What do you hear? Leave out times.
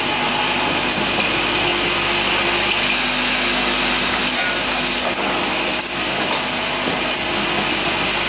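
Automatic rotary-table assembly and riveting machine running: a steady, dense mechanical noise with a low hum and scattered faint clicks.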